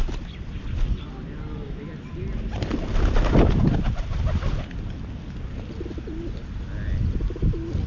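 Feral pigeons cooing as they feed, with a rush of wing flapping about two and a half seconds in as much of the flock takes off.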